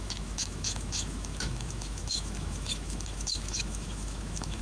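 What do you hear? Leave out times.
A ferret lapping and chewing cream and Christmas pudding.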